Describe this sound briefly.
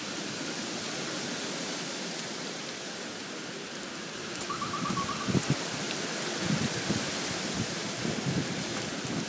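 Heavy wind-driven rain pouring down: a steady hiss of rain on the street, cars and trees.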